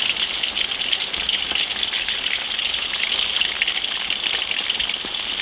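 Starch-coated pork ribs deep-frying in a wok of hot oil: a steady, crackling sizzle.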